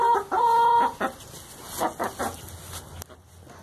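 A hen being handled gives loud drawn-out squawks in the first second, then a quick run of short clucks that fades.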